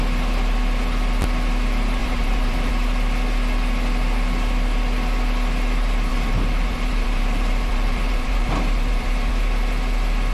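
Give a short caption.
A heavy engine running steadily at an unchanging speed: a low, constant hum with a fixed tone over it and no revving.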